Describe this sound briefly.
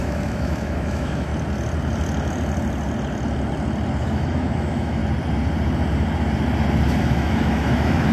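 Heavy diesel trucks, among them a Hino FM2P LPG tanker, driving past with a low steady engine drone.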